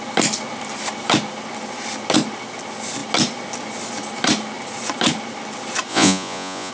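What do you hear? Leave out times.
Bowman Chrome football trading cards being flipped through one at a time, each card giving a short, sharp snap as it is slid off the stack.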